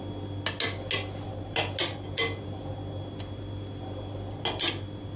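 Metal spoon clinking against a glass bowl while scooping thick tomato-paste sauce: several sharp clinks, bunched between about a half and two and a half seconds in and again twice near the end.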